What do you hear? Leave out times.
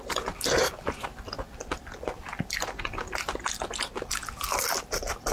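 Close-miked biting and chewing of a pan-fried purple rice bun, its crisp crust crunching as many sharp crackles.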